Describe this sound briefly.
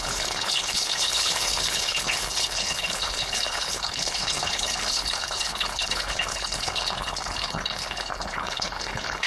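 Tomato sauce with fried fish bubbling hard in a pan, a steady crackling sizzle, with a spatula stirring in it now and then.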